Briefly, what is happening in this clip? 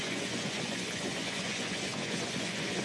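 Sugar syrup boiling and bubbling in a saucepan while an apple on a wooden skewer is turned through it to coat it in candy.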